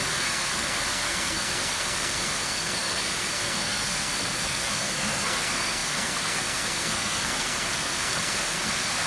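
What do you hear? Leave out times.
High-pressure water spraying from an automated touchless truck wash's nozzle arches.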